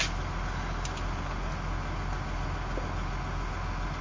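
Heavy diesel engine running steadily with a low hum, with a sharp click about a quarter second in and a fainter one around a second in.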